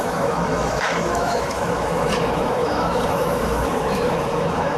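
Steady hum of a grill-table smoke-hood fan over restaurant room noise, with a sharp metal utensil click about a second in and a fainter click about a second later.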